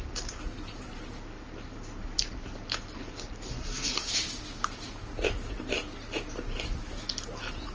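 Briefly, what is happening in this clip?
A person chewing and eating a rice meal by hand, close to the microphone: short wet mouth clicks and smacks come irregularly throughout, over a low steady hum.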